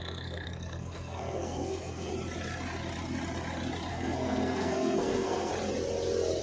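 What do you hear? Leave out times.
Soybean thresher running with a steady engine hum.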